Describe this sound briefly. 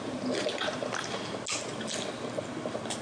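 A person chewing and biting food close to the microphone: scattered soft crunches and mouth clicks.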